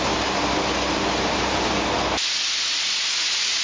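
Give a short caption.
Paper machine's reel section running: a steady mechanical din of its drive motor, gearbox and turning rollers, a low hum under a strong hiss.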